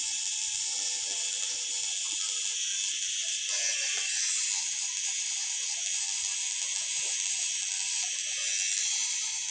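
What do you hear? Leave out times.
Electric tattoo machine running steadily as it lines a tattoo outline in black ink on skin.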